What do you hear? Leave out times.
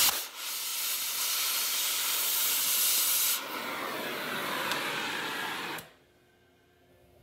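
Oxy-fuel cutting torch hissing loudly.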